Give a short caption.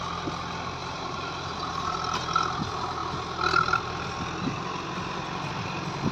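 Diesel engines of a JCB 3DX backhoe loader and a Mahindra tractor running steadily at low revs.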